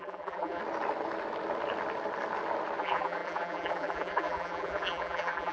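A RadRover fat-tyre electric bike riding along a path: a steady rolling noise from the tyres and rear hub motor, with a faint steady hum and a thin high tone over it.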